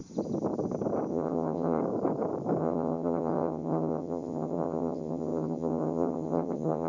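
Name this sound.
rustling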